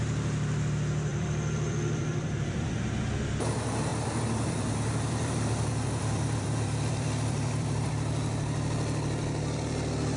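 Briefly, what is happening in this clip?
Engine of a heavy multi-axle mobile missile launcher truck, a large diesel, running steadily at low revs.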